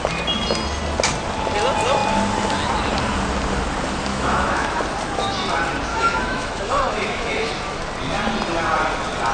people walking out of the station, omnipresent announcements, trains swishing above
北葛飾郡, 日本 (Japan), March 2013